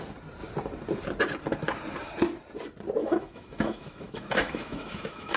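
Hands handling and turning a cardboard product box, with rustles, scrapes and light knocks of the box against the tabletop; two sharper clicks stand out, about two and a half seconds in and near the end.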